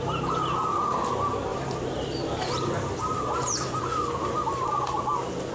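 Many caged zebra doves (perkutut) cooing in overlapping, repeated rippling phrases. A brief high chirp comes about three and a half seconds in.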